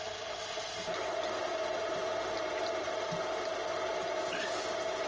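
Steady background hum and hiss with one constant mid-pitched tone, and no distinct events.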